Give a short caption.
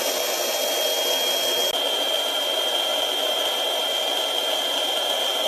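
Cordless electric blower running flat out with a steady high whine over a rush of air.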